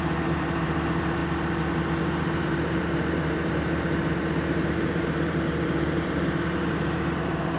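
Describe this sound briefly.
Combine harvester's turbocharged diesel engine running steadily with a constant low hum.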